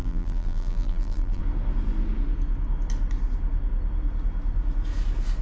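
A steady, low rumble with a rapid, even pulsing. There are a few faint clicks around three and five seconds in.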